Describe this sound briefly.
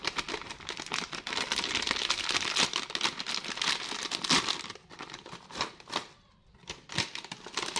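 Foil-lined plastic snack bag of corn puffs crinkling as it is torn open, handled and rummaged through.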